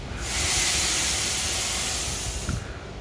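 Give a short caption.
ANYSORT VM764 colour sorter running with a steady low hum.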